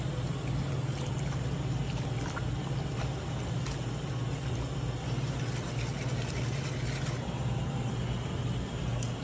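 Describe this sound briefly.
Ladle scooping and pouring soup between steel pan and bowl, over a steady low hum.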